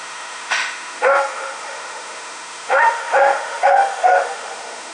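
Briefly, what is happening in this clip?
Belgian Malinois barking at night.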